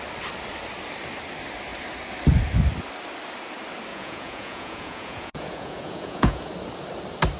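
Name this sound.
knocking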